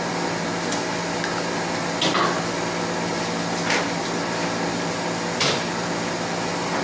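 Three brief knocks and clatters of kitchen utensils or containers being handled, spaced a second or two apart, the last one the loudest, over a steady electrical hum.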